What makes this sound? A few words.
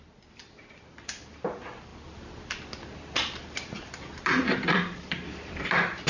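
air ratchet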